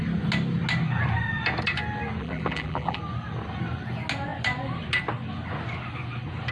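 Ratchet torque wrench clicking in short bursts, often two clicks close together, as cylinder head bolts are tightened to 30 foot-pounds.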